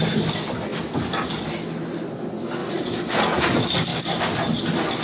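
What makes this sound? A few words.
dogs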